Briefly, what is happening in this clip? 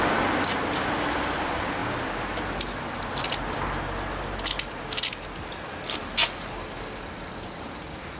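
A car passing by on the street.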